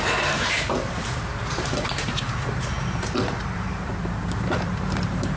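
Scattered light knocks and clicks from handling, over a faint steady low hum. The strongest knock comes about three and a half seconds in.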